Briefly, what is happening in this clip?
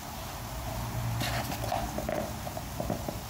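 Hands handling a small cardboard product box: faint scattered ticks and taps.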